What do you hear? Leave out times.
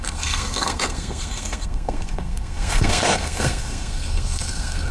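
Handling noise from a hand-held outdoor camera.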